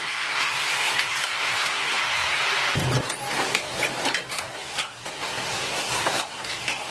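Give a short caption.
Automatic micro switch assembly machine running.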